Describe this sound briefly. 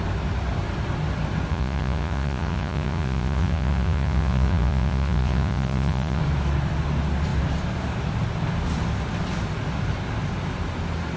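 Cabin ride noise of a Mercedes-Benz O405G articulated bus under way: its diesel engine runs with a strong low rumble over steady road and tyre noise.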